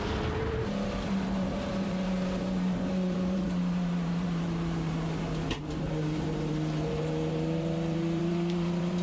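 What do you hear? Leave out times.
Onboard sound of a Huffaker Genie Mk13 sports racing car's engine at racing speed, its pitch climbing and dropping back with throttle and gear changes.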